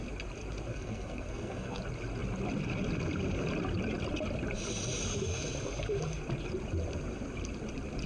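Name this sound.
scuba regulator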